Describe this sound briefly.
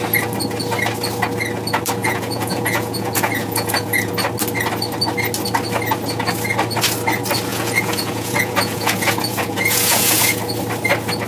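Paper plan sheets rustling and sliding over a foam board, with a few single sharp clicks as thumbtacks are pressed through the paper into the foam. Underneath runs a steady electrical hum and a faint regular ticking.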